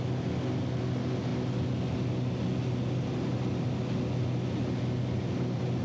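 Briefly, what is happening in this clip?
Steady drone of a Beechcraft Baron's twin piston engines and propellers heard from inside the cockpit on approach: a strong low hum with a stack of steady tones above it, unchanging throughout.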